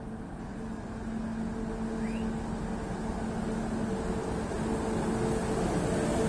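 Class 50 diesel locomotive with its English Electric V16 diesel engine, drawing in at low speed with a steady engine drone that grows louder as it approaches and passes.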